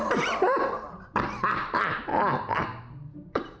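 Men laughing hard in several bursts.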